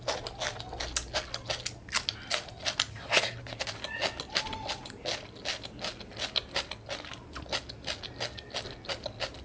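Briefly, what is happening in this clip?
Close-miked eating sounds: a person chewing and smacking their lips while licking curry off their fingers, making a dense, irregular run of sharp clicks and smacks.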